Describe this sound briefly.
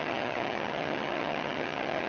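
Boeing 777-300ER's twin GE90 turbofan engines running at low taxi thrust as the jet lines up on the runway: a steady, unchanging jet noise.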